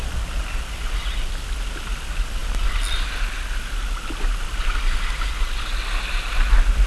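Wind rumbling on the camera microphone over water sloshing against a plastic kayak hull on a choppy sea. The rumble swells briefly near the end.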